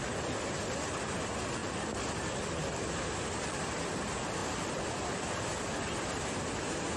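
Fast-flowing floodwater rushing steadily through a flooded street channel after a hurricane. A single brief knock comes about two seconds in.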